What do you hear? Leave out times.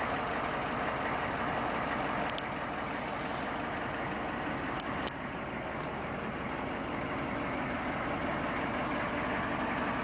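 A 1997 Chevrolet Silverado 3500HD's 6.5-litre turbo-diesel V8 idling steadily.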